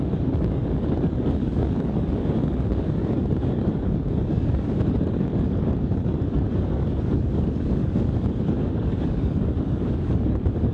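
Strong wind buffeting the microphone: a loud, steady, low rumbling noise with no let-up, from the tornado's gusty inflow winds.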